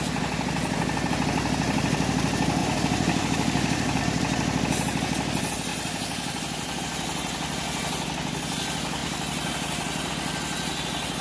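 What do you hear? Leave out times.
Homemade bandsaw sawmill running steadily as its blade saws lengthwise through a short teak log.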